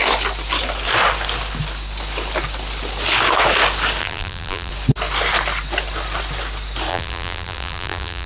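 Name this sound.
leaves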